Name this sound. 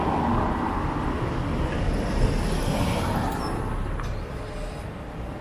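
train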